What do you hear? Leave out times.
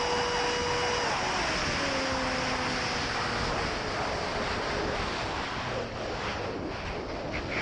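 Electric motor and propeller of an 8S-powered FPV flying wing running at a steady whine with air rushing past.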